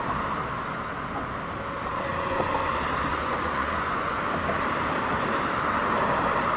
Delancey St/FDR Dr, New York, NY, USA - Crossing the Williamsburg Bridge to Brooklyn
Sounds of traffic leaving Manhattan.
Zoom H6
9 August 2019